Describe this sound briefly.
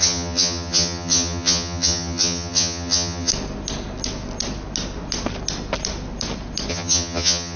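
Newton's cradle clacking.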